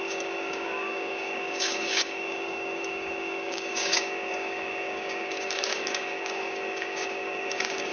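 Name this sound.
onion peeling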